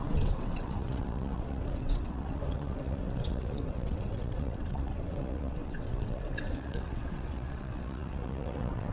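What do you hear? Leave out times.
Steady rumble of wind and road noise while riding a bicycle.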